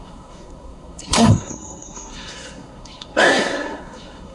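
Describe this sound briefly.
Compound bow shot from a ground blind.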